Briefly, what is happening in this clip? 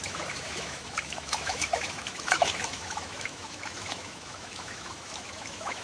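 Shallow tidal river water trickling at the edge of a muddy bank, with many small pops and clicks.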